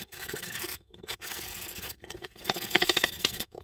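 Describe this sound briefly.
Sandpaper rubbed by hand over small pieces of mahogany in short back-and-forth strokes, with a couple of brief pauses.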